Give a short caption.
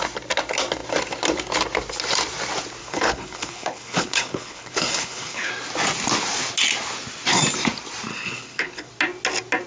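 Irregular clicking, tapping and scraping of hands and a screwdriver working on an oil burner's plastic primary control box.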